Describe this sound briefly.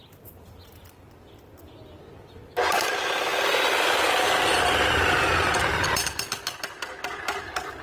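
Electric jackhammer breaking up a concrete footing.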